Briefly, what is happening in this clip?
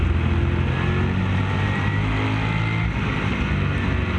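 Onboard sound of an open-wheel oval race car's engine at racing speed.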